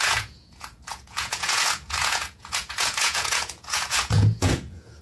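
2x2 speed cube being turned fast in the hands: a run of quick plastic clicks and clacks as the layers snap round, with a heavier knock about four and a half seconds in.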